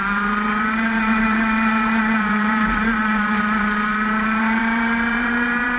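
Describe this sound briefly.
125 cc two-stroke racing kart engine under full throttle.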